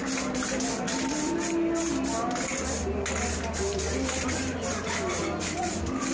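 Aerosol spray-paint can hissing in a series of short sprays with brief breaks between them, as it coats a metal motorcycle muffler.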